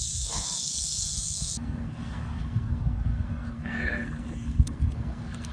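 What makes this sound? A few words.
insects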